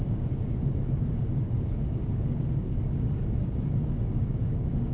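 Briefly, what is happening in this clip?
Steady cabin noise inside an Airbus A350-900 in flight: the low, even drone of its Rolls-Royce Trent XWB engines and the airflow over the fuselage.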